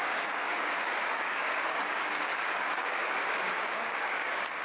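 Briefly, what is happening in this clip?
A large audience applauding steadily without a break.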